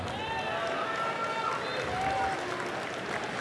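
Spectators applauding and cheering, a steady wash of clapping with some voices shouting from the crowd, as a swimmer is introduced.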